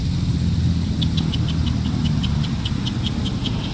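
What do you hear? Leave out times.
Small motor scooter engine idling with a steady low rumble.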